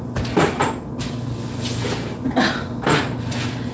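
Three short knocks from someone cleaning up shattered glass in a kitchen: one about half a second in, then two close together near the end, over a low steady hum.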